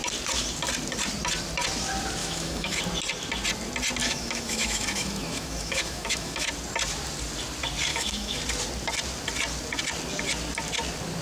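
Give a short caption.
Knife blade shaving a peeled wooden stick to a point.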